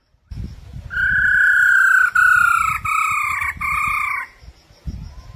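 A black-throated laughingthrush gives one long, loud whistled note, falling slightly and broken into about four linked pieces, over a low rumbling noise.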